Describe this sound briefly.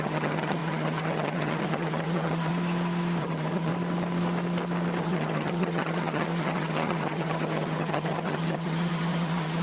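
Motorboat engine running steadily at towing speed, with wind on the microphone and the rush of the wake.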